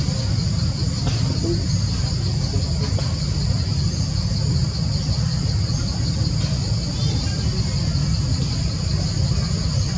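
Steady, high-pitched chorus of insects trilling, with a low rumble underneath.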